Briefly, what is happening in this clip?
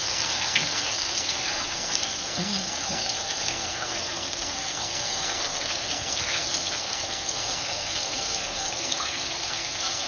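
Shower water running steadily and splashing in a tiled stall, with scattered small drips and splashes.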